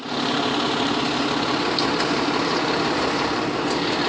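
FDNY fire engine's diesel engine idling with a steady low drone, with a couple of faint clicks partway through.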